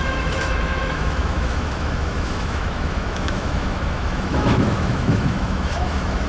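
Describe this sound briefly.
Steady city traffic noise.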